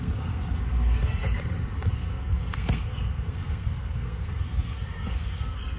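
A volleyball struck once by hand, a single sharp smack about three seconds in, over low wind rumble on the microphone.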